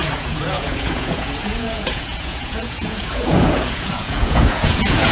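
Pool water sloshing and splashing as people wade through it, with indistinct voices in the background.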